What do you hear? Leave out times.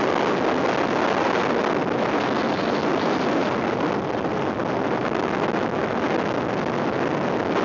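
Wind rushing over a sunglasses camera's microphone, with bicycle tyres rolling on asphalt, as a mountain bike descends a paved road at speed: a steady noise.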